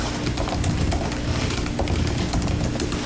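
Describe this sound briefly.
Typing on a laptop keyboard: a quick, uneven run of key clicks.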